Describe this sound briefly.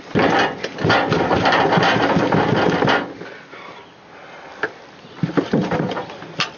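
A wooden molding flask knocked and lifted off a sand mold.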